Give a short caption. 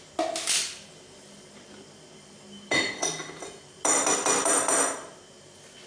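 Metal mesh kitchen sieve knocked rim-first against a ceramic plate in a quick series of about six or seven ringing clinks, knocking the rinsed insects out. A few lighter knocks and handling sounds come before.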